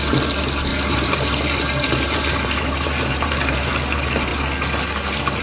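Water pouring steadily from a half-inch copper pipe into a toilet tank, filling it with rainwater fed by a 12-volt transfer pump. The tank is still filling, its level rising toward the float switch that will cut the pump off.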